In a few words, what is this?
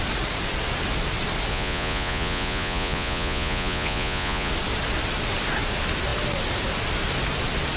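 wind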